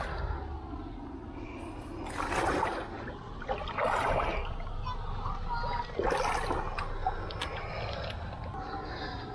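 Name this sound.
water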